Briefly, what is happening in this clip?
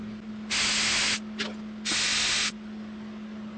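MIG welder tack welding steel tubing.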